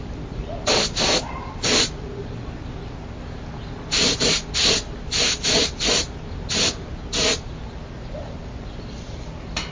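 Paint spray gun hissing in short trigger pulls of about a quarter second each: a few in the first two seconds, then a quick run of about eight between four and seven and a half seconds in, laying a coat on a small part in short passes.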